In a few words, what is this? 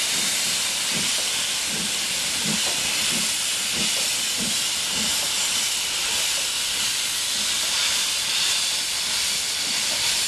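steam locomotive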